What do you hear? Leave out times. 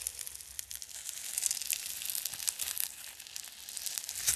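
Foam slime full of tiny beads being stretched, squeezed and pulled apart by hand, close to the microphone: a soft, continuous crackling and tearing.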